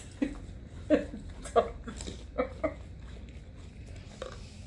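Alaskan malamute licking ice cream out of a small cup on a tile floor, with a string of short squeaky sounds from about half a second to two and a half seconds in and one more near the end.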